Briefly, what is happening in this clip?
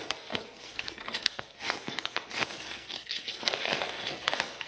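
Continuous crackling and rustling of packaging being handled and torn open while a box of plants is unboxed, with dense small clicks and crinkles throughout.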